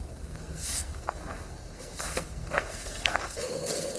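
A few footsteps crunching on gravel, irregular single steps, over a low steady background hum. A steadier, higher hum comes in about three and a half seconds in.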